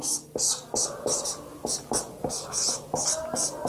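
Marker pen writing on a whiteboard: a quick run of faint, short squeaks and taps as each stroke of the figures is drawn.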